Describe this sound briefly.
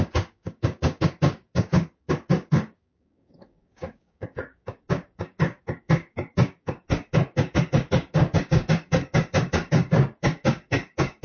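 Small nails being tapped into the IKEA Brimnes TV stand's frame with a pair of pliers used as a hammer.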